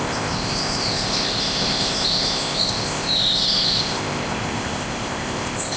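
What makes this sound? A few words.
songbird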